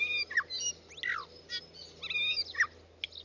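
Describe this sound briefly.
Several songbirds chirping and singing together, a busy run of short whistles and falling sweeps overlapping one another.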